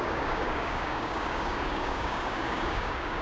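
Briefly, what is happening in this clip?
Jet engines of a Boeing 737 running as the airliner rolls along the runway: a loud, steady rush of engine noise.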